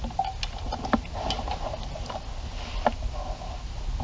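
Low rumble with a few faint scattered clicks: handling noise from a hand-held camera being moved.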